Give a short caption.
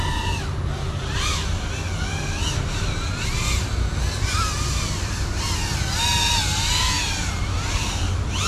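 FPV racing drone's motors buzzing in flight.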